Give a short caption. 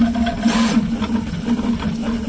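An Original Prusa 3D printer running mid-print, its stepper motors whirring steadily as the print head moves around the rim of the print. A few short ticks stand out now and then.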